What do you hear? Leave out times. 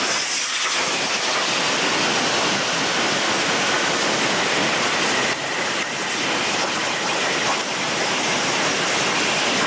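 Plasma cutting torch on a CNC table running a cut through metal plate: a loud, steady hiss of the arc and its compressed-air jet, with a few brief dips along the way.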